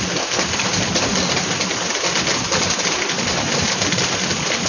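Steady rain falling, a dense patter of drops hitting surfaces.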